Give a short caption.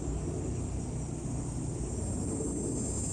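Low, steady rumble of a departing Boeing 787-9 airliner's jet engines.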